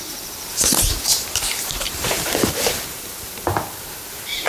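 Paper being handled as a notebook's pages are leafed through: a few short, soft rustles and light taps spaced about a second apart.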